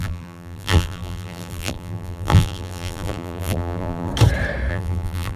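Pokémon trading cards being handled and flipped through, with a few soft clicks and rustles, the loudest about four seconds in, over a low steady hum.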